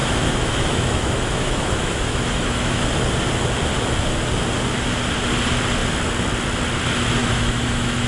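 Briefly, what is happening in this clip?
Electric motor and propeller of an 80-inch-wingspan RC Tiger Moth model running steadily in flight, a low even hum under a heavy rush of wind over the onboard camera's microphone.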